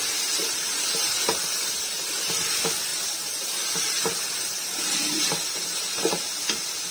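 Chicken pieces and tomatoes sizzling in a pot, a steady hiss, while a wooden spoon stirs them, giving several short knocks and scrapes against the pot.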